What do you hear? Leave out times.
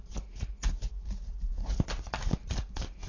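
A deck of tarot cards being shuffled overhand by hand.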